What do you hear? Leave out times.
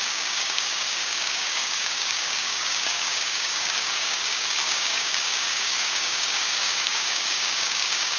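Steady rain falling.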